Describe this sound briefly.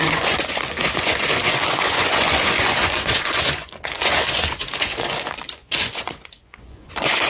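Clear plastic packaging of a cross-stitch kit crinkling as it is handled and opened.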